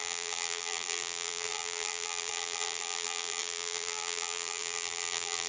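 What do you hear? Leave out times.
Dremel 3000 rotary tool with a 100-grit sanding drum spinning up and grinding old epoxy repairs and gelcoat out of a fiberglass hull.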